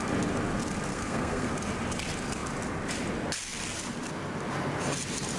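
Steady, loud industrial noise of precast-plant machinery, mixed with the gritty scrape of a rake being dragged through wet concrete spread over steel reinforcement.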